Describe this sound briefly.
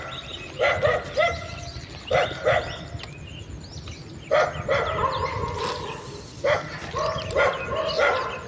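Dogs barking repeatedly in irregular clusters of short barks, over a steady low hum.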